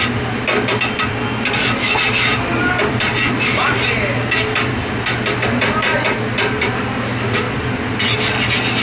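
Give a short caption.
Metal spatula and tongs scraping and clinking against a frying pan on a gas stove, in irregular strokes, over a steady low hum.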